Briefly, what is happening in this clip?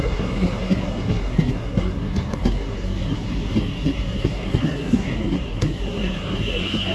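British Rail Class 720 Aventra electric multiple unit moving along the platform: steady wheel and running rumble.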